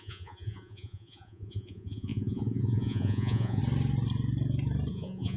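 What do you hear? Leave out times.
A small metal tool clicking and scraping at the edge of a Bose 301 Series IV woofer as the rubber surround is pried loose from the metal frame.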